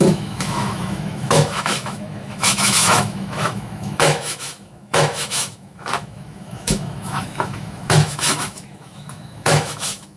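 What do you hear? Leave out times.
Cleaver chopping through raw chicken on a cutting board: about ten sharp, separate chops at uneven intervals, with quieter slicing and scraping of the blade between them.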